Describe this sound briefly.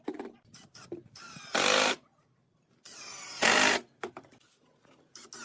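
Cordless drill boring holes through pine pallet boards in four short bursts, the last the longest, with a few sharp knocks and clicks before the first.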